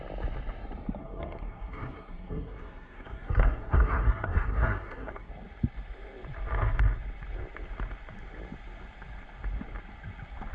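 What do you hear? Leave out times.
Underwater noise.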